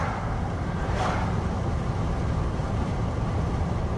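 Steady low rumble of a vehicle cruising at highway speed, heard from inside the cab. Two short hissy sounds come near the start, about a second apart.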